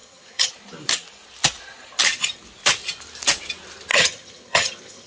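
Metal garden rake striking and breaking up dry, clumpy soil: a steady run of sharp, crunching strikes about twice a second.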